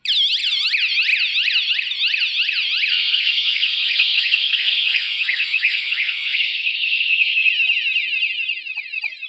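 KS-SF22R bike and motorcycle anti-theft alarm goes off suddenly with a loud, high siren warbling up and down about three times a second. After about seven seconds it switches to a faster, tighter warble, which turns quieter near the end.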